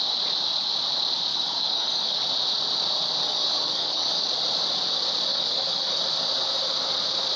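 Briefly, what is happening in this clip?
Steady, high-pitched drone of an insect chorus over a light hiss.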